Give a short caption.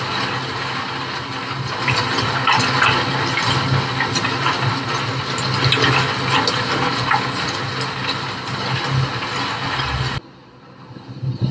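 Rain pattering on a wet street with the low hum of car traffic running through, many small drop ticks over a steady rush.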